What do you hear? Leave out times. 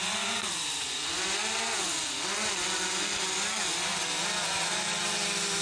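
Quadcopter drone's propellers buzzing steadily as it hovers.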